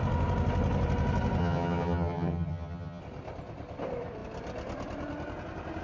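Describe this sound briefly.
Mahindra 255 DI tractor's diesel engine working hard, its pitch rising and falling as the rear wheels dig and spin in loose sand.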